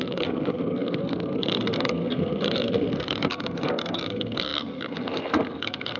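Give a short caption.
Wind rushing over the microphone of a camera riding on a moving bicycle, mixed with tyre noise on tarmac.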